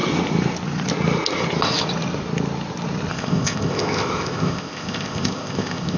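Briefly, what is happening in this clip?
Ragdoll mother cat purring steadily while nursing her newborn kittens, with a few faint high squeaks and soft clicks over the top.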